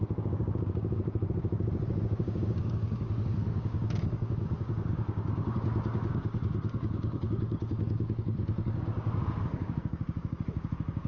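Small motorcycle engine idling steadily at a standstill, with one sharp click about four seconds in.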